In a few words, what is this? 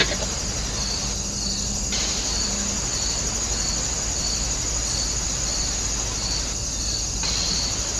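cricket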